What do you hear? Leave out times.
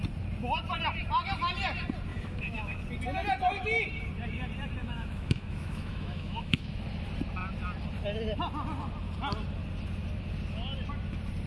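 Footballers shouting and calling to each other during play.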